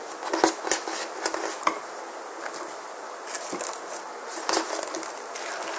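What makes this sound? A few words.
slime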